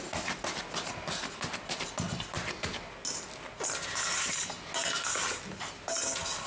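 Risen dough being punched down in a stainless steel mixing bowl, then a plastic dough scraper scraping around the inside of the bowl. A run of light knocks and taps comes first, then several scraping strokes from about three and a half seconds in.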